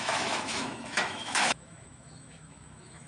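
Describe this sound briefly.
A few sharp knocks with a brief scraping rustle between them.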